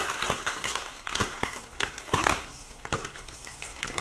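Dry, chunky potting mix with perlite crumbling off a Hoya's root ball and falling onto a cloth-covered table, with irregular dry crackling and rustling as the roots are shaken and worked by hand. The mix and roots are very dry, the roots ruined by dry rot.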